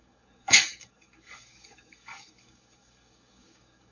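Liquid hand soap pump dispenser spurting soap, one loud short squirt less than a second in, followed by two fainter spurts.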